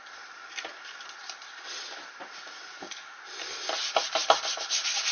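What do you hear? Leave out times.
Hands sliding and rubbing firmly across cardstock to press a freshly glued card layer flat, with a dry papery scraping and small crackles.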